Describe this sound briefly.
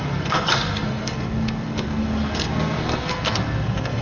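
Ratchet wrench clicking in short runs as spark plugs are unscrewed.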